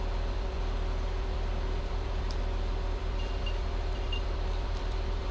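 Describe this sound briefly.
Rottne H20 forestry machine's diesel engine running steadily with a constant hum and a steady tone, not changing in speed.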